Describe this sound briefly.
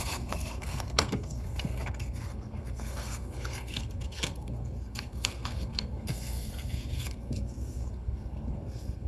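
Folded origami paper handled and laid down on a wooden tabletop: faint rustling and light taps.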